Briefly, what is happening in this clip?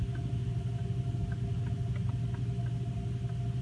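Touchless car wash heard from inside the car's cabin: a steady, muffled low rumble of the wash machinery and water over the car, with a constant hum and a few faint ticks of drops on the glass.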